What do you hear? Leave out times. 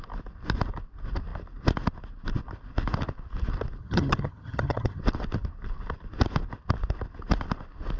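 Footsteps crunching along a path, an unbroken run of sharp, irregular crunches and clicks.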